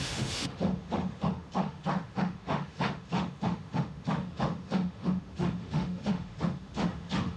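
DR class 65.10 steam tank locomotive 65 1049 working a freight train: sharp, evenly spaced two-cylinder exhaust beats, about three to four a second, with steam hissing from its open cylinder cocks. For the first moment there is only a steady hiss from inside the cab.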